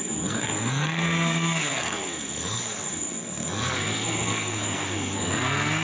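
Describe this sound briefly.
Small engine revving up and down over and over, its pitch rising and falling in quick swells.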